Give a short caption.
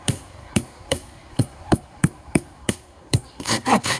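Hand saw cutting through wood.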